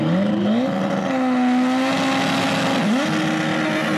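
Car engine revving hard: the pitch climbs, holds high, dips briefly about two and a half seconds in, climbs again and falls away near the end.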